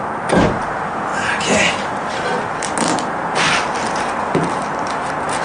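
A heavy thump about half a second in, then several lighter knocks and scrapes as a concrete deck paver is pushed into place by foot and worked with a flat steel pry bar and a wooden block.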